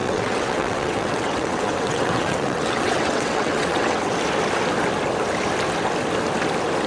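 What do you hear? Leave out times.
Steady rush of running water, even and unbroken throughout.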